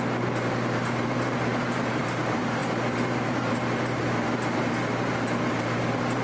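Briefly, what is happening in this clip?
Sandingmaster dual-head wide belt sander running under power, a loud, steady machine hum from its three-phase head motors and feed belt.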